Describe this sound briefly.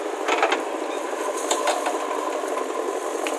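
A machine running steadily, with scattered light clicks and rattles.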